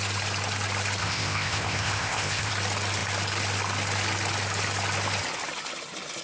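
Toshiba semi-automatic washing machine's wash motor humming as it churns the pulsator through water in the tub, over a steady splashing of water. The motor cuts out about five and a half seconds in, the pause of the wash action between turns, leaving only the water sound.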